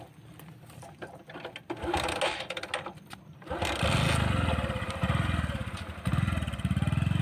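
A motorcycle engine comes in suddenly about three and a half seconds in and revs as the bike pulls away, its pitch rising in steps. Before that there are only small clicks.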